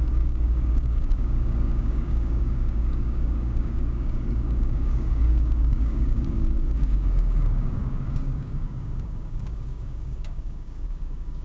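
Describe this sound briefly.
Car engine and road rumble heard from inside a car moving slowly in traffic.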